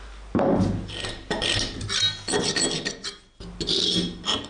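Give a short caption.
Rusty iron axe head scraped and knocked on a wooden workbench in a series of separate handling noises.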